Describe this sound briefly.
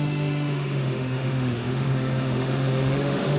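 Modified Super Sport pulling tractor's diesel engine running flat out under load during a pull. Its pitch holds steady.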